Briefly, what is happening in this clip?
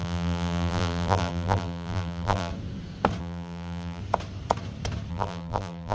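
Steel cleaver chopping through roast duck onto a cutting board: sharp knocks in bursts.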